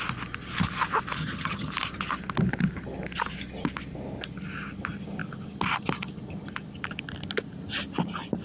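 Irregular knocks, clicks and crunches from a phone being handled and jostled while it is carried.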